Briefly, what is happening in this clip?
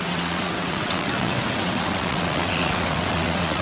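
A vehicle engine running steadily with a low hum over a steady background hiss.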